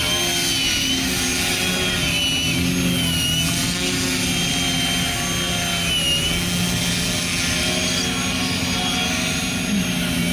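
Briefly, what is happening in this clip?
Aeroworks Su-31 radio-controlled aerobatic model plane flying overhead, its motor and propeller making a steady whine.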